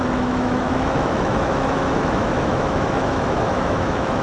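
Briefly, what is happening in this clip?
Parkzone P-51 RC plane in flight, heard from its wing tip: heavy wind rush over the microphone with the electric motor and propeller humming steadily underneath. The pitch shifts up and down a little with throttle.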